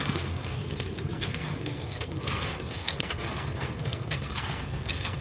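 Hands crumbling and squeezing a lump of compressed dry sand, with many small gritty crunches and grains falling. A steady low background sound runs underneath.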